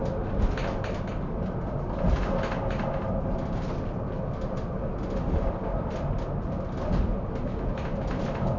Standseilbahn, Degerloch, Stuttgart - cable car driving down-hill